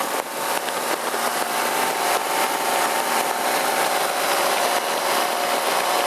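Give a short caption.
Paramotor engine and propeller running steadily in flight, a constant engine note over a rush of air noise.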